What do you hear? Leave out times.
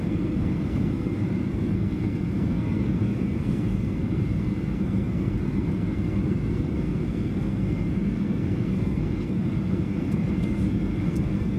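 Steady cabin noise inside a Boeing 737-800 on final approach, heard from a rear seat: the low rumble of its CFM56 turbofan engines and the airflow over the extended flaps.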